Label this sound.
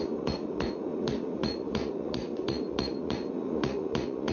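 forging hammer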